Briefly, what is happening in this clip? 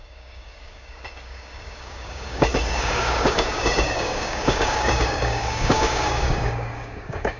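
KiHa 48 diesel railcar train approaching and passing at speed.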